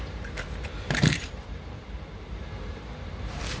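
Short rustling scrapes of cardboard packaging being worked with a utility knife, the loudest about a second in and another near the end.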